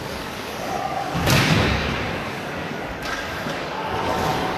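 One loud thud about one and a half seconds in, echoing in a gymnasium, followed by a few fainter knocks.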